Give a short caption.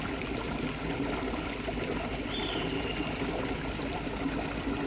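A stream rushing steadily over rocks.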